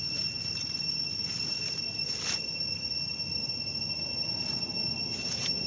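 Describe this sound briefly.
Steady high-pitched insect buzz, one unbroken tone with a fainter one an octave above, over a low background rumble.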